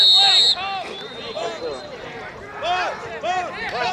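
A referee's whistle blows once, a loud, steady, high blast of under a second, followed by scattered shouts and calls from players and spectators across the field.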